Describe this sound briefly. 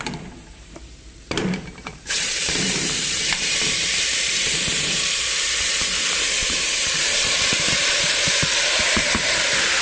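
Cubed, seasoned carne de sol (salted sun-dried beef) frying in hot oil and garlic in a pressure cooker pot.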